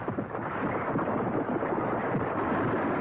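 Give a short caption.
Rockslide: rocks and earth sliding and tumbling down a slope.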